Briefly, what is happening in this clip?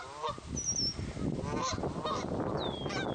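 Canada geese honking repeatedly, with short high falling peeps scattered among the honks.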